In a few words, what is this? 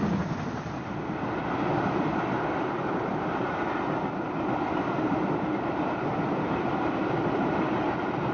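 steam train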